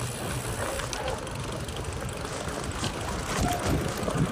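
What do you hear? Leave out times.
Brompton folding bicycle rolling over asphalt.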